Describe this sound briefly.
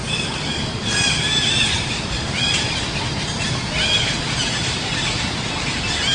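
Birds chirping and calling over and over in short, arching notes against a low steady outdoor background.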